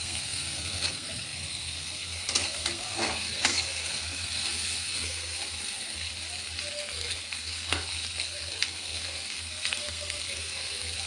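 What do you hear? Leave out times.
Sliced onions sizzling in hot oil in a metal kadai, being sautéed to a light brown to cook off their rawness. A perforated metal slotted spoon stirs them, scraping and knocking against the pan a few times.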